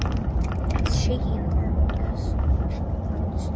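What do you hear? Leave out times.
Steady low rumble of a car on the move, heard from inside the cabin, with scattered small clicks and rustles of something being handled.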